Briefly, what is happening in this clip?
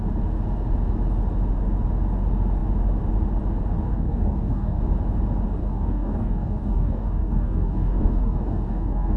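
Steady low rumble of a car's road and engine noise, heard from inside the cabin while cruising at speed.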